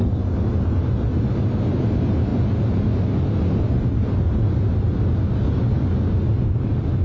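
Wind buffeting the microphone outdoors: a steady, low rumbling roar with no break or change.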